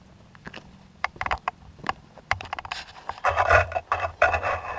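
Footsteps and metal-detector handling on playground pea gravel: scattered light clicks and taps, then about three and a half seconds in a dense, rough crunching noise lasting just under two seconds.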